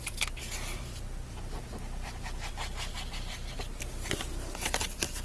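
Cardstock being handled and laid onto a paper card mechanism: light paper rustles and small taps and clicks, scattered in a few short clusters.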